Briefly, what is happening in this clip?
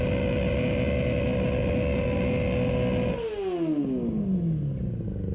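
Yamaha R6 inline-four sportbike engine revved hard for a burnout: a few quick rising revs.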